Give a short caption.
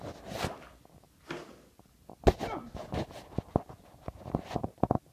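Quick footsteps and knocks of someone hurrying along, with a few brief squeaky sounds between them.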